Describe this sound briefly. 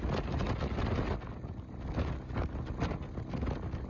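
Motorcycle running at road speed, with heavy wind buffeting the microphone.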